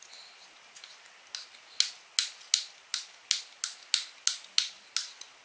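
Size 3 Allen key tightening an M4 bolt into its nut: a run of about a dozen sharp clicks, roughly three a second, starting about one and a half seconds in, as the key is worked round in the bolt head.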